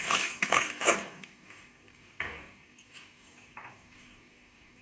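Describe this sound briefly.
Washed rice poured from a plastic colander into a wok of broth.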